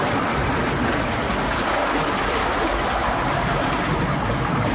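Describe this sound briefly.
Ocean surf: waves breaking and washing in as a continuous rushing.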